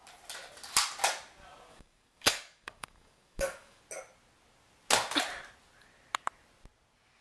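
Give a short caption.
Toy guns firing in a small room.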